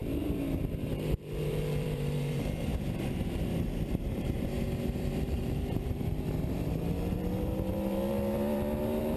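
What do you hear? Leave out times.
Aprilia Tuono V4's V4 engine under hard acceleration: the revs climb and drop at each of several quick upshifts.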